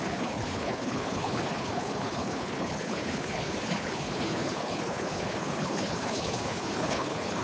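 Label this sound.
river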